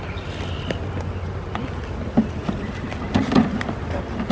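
Wooden hive frames and a wooden queen cage knocking and scraping together as gloved hands wedge the cage between the frames: a few short sharp knocks, the loudest two about three and four seconds in.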